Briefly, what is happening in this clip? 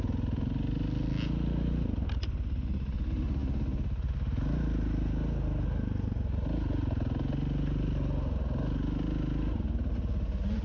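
Dirt bike engine running under load on a rough trail, the revs rising and falling in steps as the rider works the throttle and gears, heard close up from the bike. A few sharp knocks break through as it rides over bumps.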